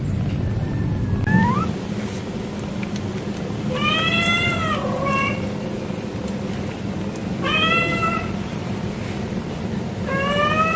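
Kittens meowing: five separate high meows, a short rising one, a long arching one followed by a short one, then two more several seconds apart.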